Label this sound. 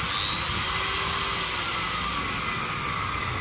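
angle grinder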